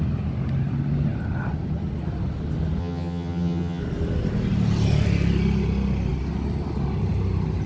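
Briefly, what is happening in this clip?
Street traffic: a steady engine rumble from vehicles on the road.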